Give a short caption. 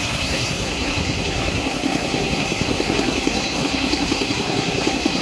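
Engine-driven sawmill saw running steadily as waru wood planks are fed through it: a continuous dense mechanical drone with a fast, even pulsing that holds the same level throughout.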